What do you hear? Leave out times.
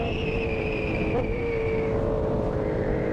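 Sport motorcycle engine running hard at highway speed, with wind rushing past.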